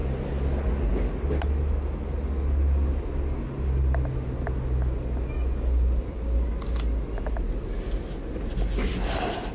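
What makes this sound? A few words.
camera shutter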